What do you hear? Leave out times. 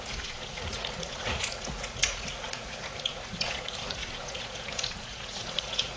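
A litter of four-week-old golden retriever puppies lapping and chewing water-softened kibble from a stainless steel feeding pan: many faint, irregular wet clicks and smacks.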